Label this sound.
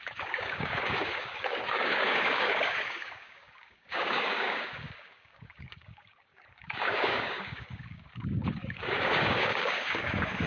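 fish splashing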